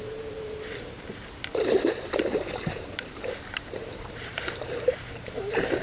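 A hooked bass splashing and thrashing at the water's surface beside the boat, in irregular bursts from about two seconds in, over a steady low hum.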